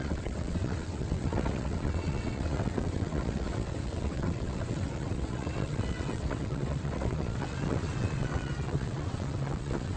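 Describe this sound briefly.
A rigid inflatable boat's motor running steadily, with wind buffeting the microphone and water rushing past the hull.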